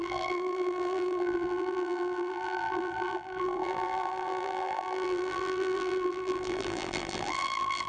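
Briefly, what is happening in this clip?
Two steam locomotives exchanging whistles.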